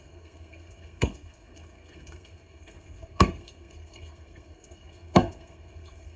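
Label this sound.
axe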